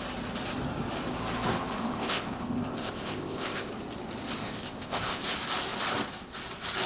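Plastic rubbish bags rustling and crinkling as they are rummaged through and handled, in a rapid, irregular series of crackly rustles.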